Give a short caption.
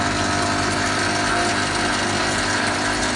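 Aquarium pump running with a steady hum, with air bubbling in the tank.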